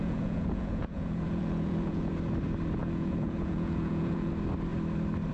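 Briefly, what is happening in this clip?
1976 Yamaha RD400's two-stroke parallel-twin engine running under way.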